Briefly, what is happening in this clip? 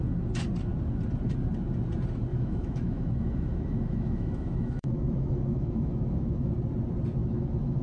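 Airbus A380 cabin noise in cruise: a steady low drone of airflow and engines, with a faint hum and an occasional light tick.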